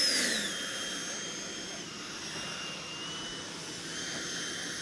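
Jet engine of a large RC model jet running on the ground: a high whine that swells and falls at the start, then holds steady with small dips and rises in pitch as the throttle moves.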